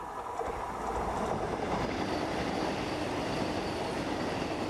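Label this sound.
passenger train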